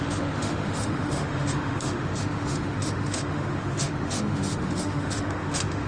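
Calico cat licking CIAO Churu paste from a squeeze tube: small wet lapping clicks, about three a second, over a steady low hum.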